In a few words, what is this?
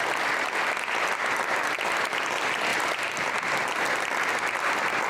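applause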